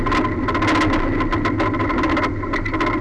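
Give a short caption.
Lada race car's engine heard from inside the stripped, caged cabin, loud and overloading the onboard camera's microphone, with constant rattling and knocking.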